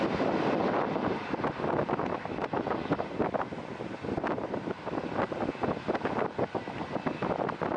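Airbus A320 with CFM56-5A1 engines taxiing at low thrust as it turns on the runway to line up, its engine noise mixed with gusty wind buffeting the microphone.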